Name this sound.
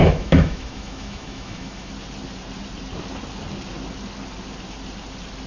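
knocking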